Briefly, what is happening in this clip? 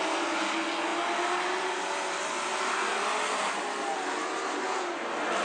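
Several dirt-track race trucks running at speed in a pack, their overlapping engine notes rising and falling slightly as they pass and work through the turns.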